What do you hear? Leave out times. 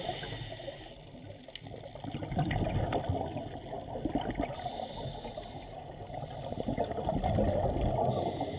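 Scuba diver breathing through a regulator underwater: a short hiss on each inhale.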